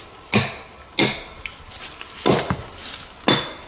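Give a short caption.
Bow saw with a 60 cm blade cutting through a log in fast, steady back-and-forth strokes.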